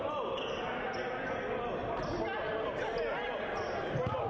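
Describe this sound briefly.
Basketball game ambience in a gymnasium: many voices of players and spectators talking and calling over one another, with a basketball bouncing on the hardwood court.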